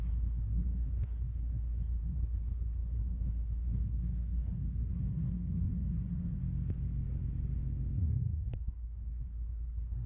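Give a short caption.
Car engines running at low revs: a steady, loud low exhaust rumble, with engine notes that rise and fall in slow swells as cars pull in and move around the forecourt.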